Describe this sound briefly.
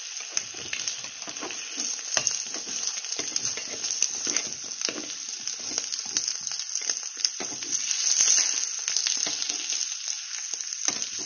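Eggs frying in butter in a frying pan, sizzling and crackling steadily, with intermittent soft knocks.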